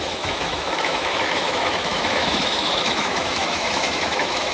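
G scale freight train hauled by a live steam 0-4-0 locomotive running around the track: a steady rolling noise of wheels on rail with light clicking, getting louder as the cars pass close by.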